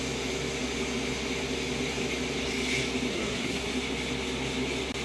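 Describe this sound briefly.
Steady motor hum throughout.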